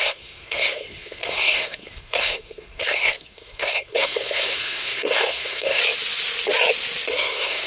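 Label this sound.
stirring spatula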